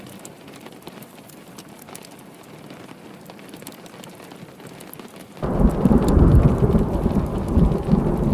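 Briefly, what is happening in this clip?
Steady rain pattering, with faint scattered ticks of drops.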